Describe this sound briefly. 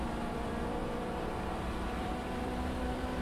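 Honda Civic Si's 2.0-litre K20 four-cylinder heard from inside the cabin, pulling hard at high revs on a straight.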